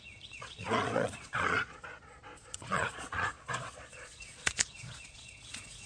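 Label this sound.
animal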